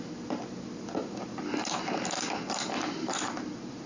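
Hand screwdriver turning a screw tight up into a lounge chair's arm: a couple of scattered clicks, then a quick run of sharp clicks and scrapes from about two to three and a half seconds in.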